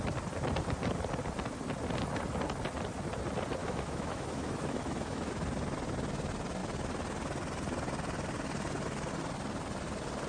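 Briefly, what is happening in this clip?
Helicopter rotor and turbine running steadily, heard from on board: a loud, even low rotor hum with a thin high whine over it.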